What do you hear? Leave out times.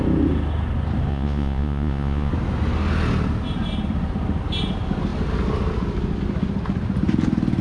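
Motorcycle engine running steadily while under way, with wind and road noise.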